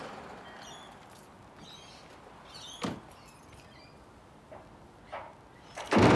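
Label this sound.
vehicle engine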